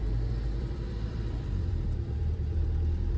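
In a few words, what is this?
bus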